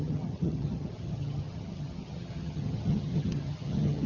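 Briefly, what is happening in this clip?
Wind buffeting the camera microphone: an irregular, gusting low rumble.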